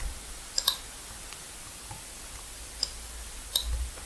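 A few scattered computer mouse clicks, sharp and quiet, as text is selected in an editor.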